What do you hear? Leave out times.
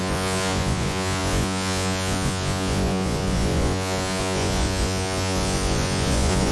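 Fast muddy floodwater rushing.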